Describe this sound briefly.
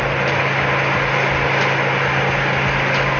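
Mini multi-function rice huller driven by a 9-horsepower engine, running steadily under load as it husks paddy into rice. The engine's steady hum is mixed with the rush and rattle of grain through the mill.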